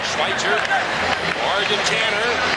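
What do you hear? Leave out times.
Stadium crowd of several thousand: a steady hubbub of many overlapping voices chattering and calling out during open play.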